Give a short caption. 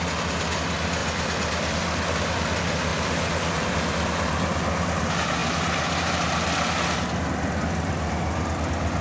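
Kubota AR70 combine harvester running steadily.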